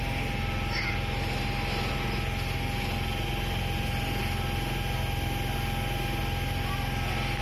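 Steady low rumble of trains at a station, with a constant high-pitched whine over it that holds unchanged throughout.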